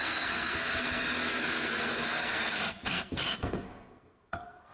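Cordless drill driving a decking screw into a pre-drilled wooden board, the motor running steadily for about three seconds and then stopping suddenly. A few short clicks and knocks follow as the screw seats.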